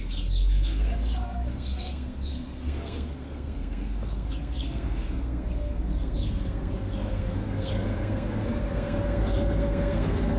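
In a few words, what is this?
birds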